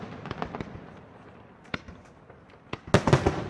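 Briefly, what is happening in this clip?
Aerial firework shells bursting in a large display: a few light crackles and pops.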